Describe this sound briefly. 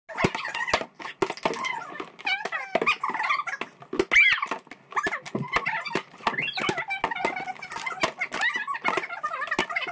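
Clear plastic wrap being handled close by.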